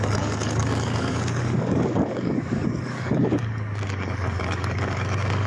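Steady low engine hum of a moving open vehicle with wind rushing over the microphone, and a couple of brief louder sounds near the middle.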